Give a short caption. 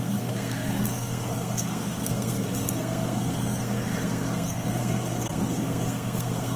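A steady low electrical hum, with faint scattered ticks and rustles of fingers working tying thread and a feather onto a hook held in a fly-tying vise.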